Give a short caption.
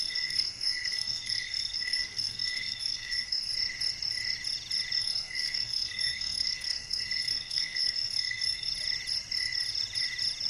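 A chorus of night insects, several kinds calling at once at different pitches and rhythms.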